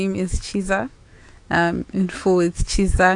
in the grounds of Tusimpe Mission, Binga - i am a girl from Binga...
...we are sitting with Chiza Mwiinde in front of a large hut on the grounds of Tusimpe Catholic Mission the thatched roof offers a nice shade to linger and hides us just about enough from a strong wind which is – as you’ll hear – playing wildly with the dry leaves and bushes around Chiza was born in Binga, a place at the back of beyond as some say, and is now studying geo-sciences at Smith College in the US. We worked together at the local womens organisation Zubo Trust, Chiza as an Intern, me as a multimedia volunteer. I was intrigued by her art of storytelling, especially about rocks, her research so I enticed her into this long interview to share her story with us, her journey as a girl from rural Binga becoming a woman geo-scientist .